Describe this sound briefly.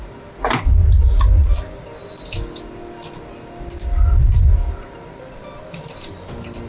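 Computer mouse clicking: about a dozen sharp, light clicks scattered irregularly.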